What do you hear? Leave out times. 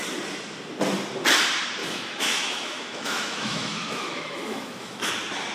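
Inline roller hockey play around the goal.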